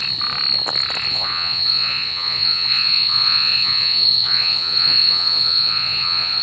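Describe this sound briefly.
Night chorus of many frogs croaking over one another in quick repeated calls, over a steady high-pitched ringing trill.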